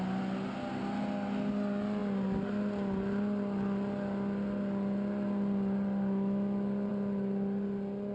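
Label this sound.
car engine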